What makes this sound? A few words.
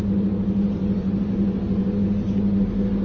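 electric motor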